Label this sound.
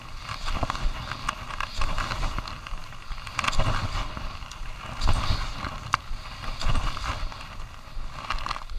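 skis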